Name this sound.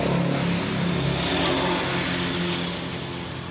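vehicle engine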